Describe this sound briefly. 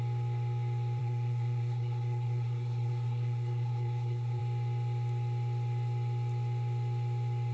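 A loud, steady low electrical hum with several steady higher tones.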